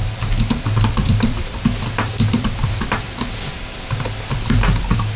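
Typing on a laptop keyboard: a run of quick, irregular keystroke clicks, with a sharper keystroke near the end.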